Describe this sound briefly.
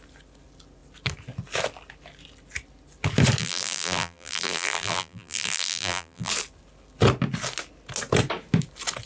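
Thick slime squished, stretched and folded by hand, giving irregular bursts of crackling sizzles and bubble pops.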